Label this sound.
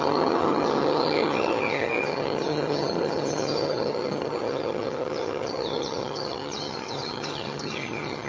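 birds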